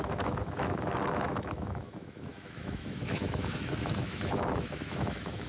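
Wind noise buffeting the microphone of a moving skier, mixed with the rushing hiss and scrape of skis sliding over packed, groomed snow. It eases for a moment about halfway through, then picks up again.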